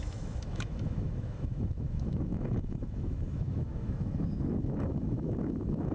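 Wind buffeting the microphone, a steady low rumble, with a sharp click about a second in.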